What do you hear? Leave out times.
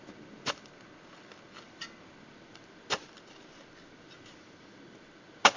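Sharp single clicks or knocks.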